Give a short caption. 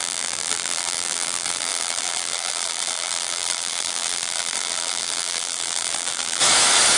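Air plasma cutters cutting metal: a loud, steady hiss of the cutting arc and its compressed air, with no break.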